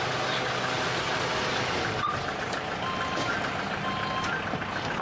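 Steady car and street noise as a red Nissan sedan stops, with a sharp click about two seconds in and lighter clicks as its doors open. From about three seconds in, short high beeps repeat over the noise.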